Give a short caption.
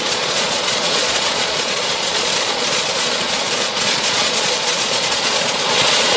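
Sunwing 'Classy' ground fountain firework spraying sparks with a steady hissing rush.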